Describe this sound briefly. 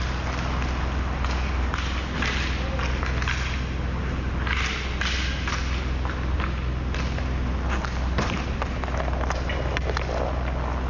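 Roller hockey play on a rink: scattered clacks and thuds of sticks, puck and skates over a steady low hum.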